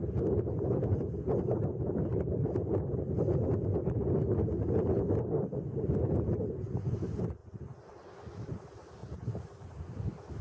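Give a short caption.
Wind buffeting the microphone.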